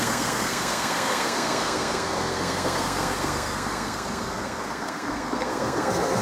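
Cars passing close by one after another, a steady mix of tyre and engine noise, with a few sharp clicks near the end.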